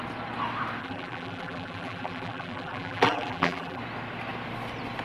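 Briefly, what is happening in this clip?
Peterbilt 320 garbage truck's diesel engine idling steadily.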